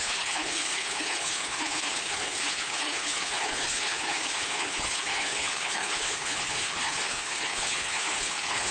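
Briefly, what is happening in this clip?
Vertical high-speed film slitting and rewinding machine running steadily, its rollers and plastic film making an even, high hiss.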